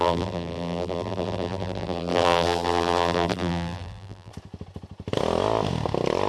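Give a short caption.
Enduro motorcycle engine revved hard in repeated bursts, its pitch climbing and falling again and again, as the bike is pushed up a steep loose slope.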